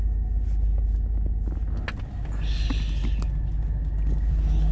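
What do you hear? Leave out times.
Pickup truck engine idling steadily as a low rumble heard inside the cab, with a few sharp clicks and knocks as the camera is handled and repositioned.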